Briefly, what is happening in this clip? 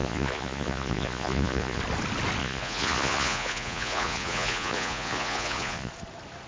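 Wind buffeting the microphone over small waves lapping on a gravel shore.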